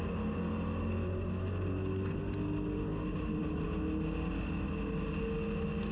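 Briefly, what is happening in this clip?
1999–2004 Ford Mustang race car heard on board at racing speed, its engine pitch climbing and dropping repeatedly with throttle and gear changes.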